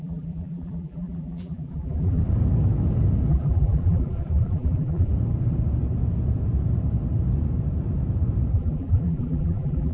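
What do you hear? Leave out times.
Airbus A350-900 cabin during the takeoff roll.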